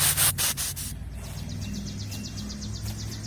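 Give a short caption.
Mace mini keychain pepper spray firing.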